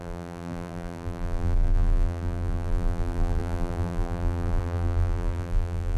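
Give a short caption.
Sea surf breaking and washing over shoreline rocks, with wind rumbling on the microphone.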